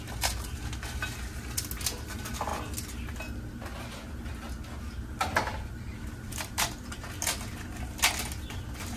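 Crisp fried buñuelos (thin fried dough wafers) being broken by hand into a bowl: irregular sharp cracks and crackles of the brittle pastry, with pieces clattering against the bowl.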